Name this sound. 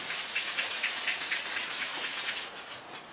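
sandpaper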